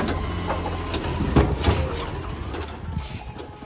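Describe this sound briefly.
Automated side-loader garbage truck lifting a plastic recycling cart with its hydraulic arm and dumping it into the hopper. The truck's engine runs under a steady hydraulic whine that comes and goes. Several loud clanks come as the cart knocks against the truck while it is shaken out.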